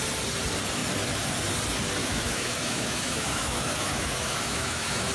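High-pressure washer jet spraying a steady fan of water through a 40-degree nozzle onto a scooter, a continuous even hiss with the electric pump running underneath.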